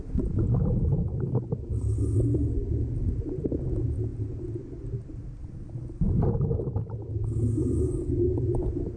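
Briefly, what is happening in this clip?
A scuba diver breathing underwater through a regulator.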